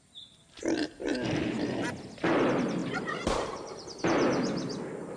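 A series of loud, sudden bursts, about five, each trailing off over a second or so with a rapid rattling in the highs.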